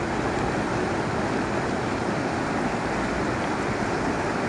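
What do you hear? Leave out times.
Fast-flowing river water rushing in a steady, unbroken wash.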